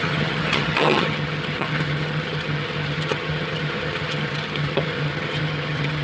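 Disposable examination gloves being taken out and pulled onto the hands: a short rustle about half a second in, then a few faint ticks, over a low steady hum.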